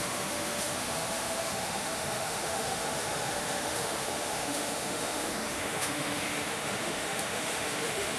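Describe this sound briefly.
Steady hiss of a street-food stall's kitchen around a dosa griddle.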